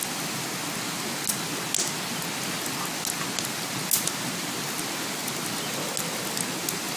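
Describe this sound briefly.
Campfire wood crackling: about a dozen sharp, irregular pops over a faint steady hiss.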